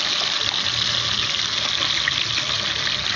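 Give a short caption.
Whole fish frying in hot oil in a frying pan.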